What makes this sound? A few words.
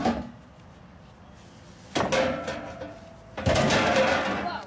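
debris handling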